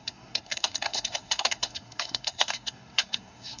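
Typing on a computer keyboard: a quick, uneven run of keystrokes that stops shortly before the end.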